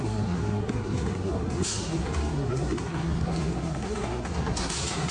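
Detroit Diesel 6V92TA two-stroke V6 of an MCI Classic coach running as the coach drives, heard from inside the coach as a steady engine drone. A short burst of hiss about one and a half seconds in, and a longer one near the end.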